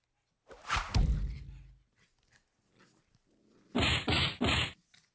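A pug and a corgi puppy play-fighting, with short loud bursts of barking: one about half a second in, then three quick barks in a row about three and a half seconds in, and one more near the end.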